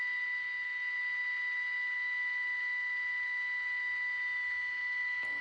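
Small speaker of a five-transistor AM radio playing the steady tone of a modulated 455 kHz test signal over hiss, as the IF transformer is peaked by ear. There is a faint click near the end.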